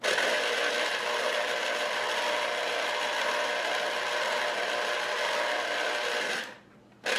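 Electric citrus juicer running as a lime half is pressed down onto its spinning reamer: a steady motor whir for about six seconds, then a second short burst near the end.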